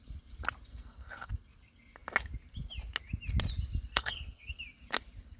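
Footsteps and handling noises: scattered sharp clicks and knocks over low thuds. A bird chirps several times in the middle.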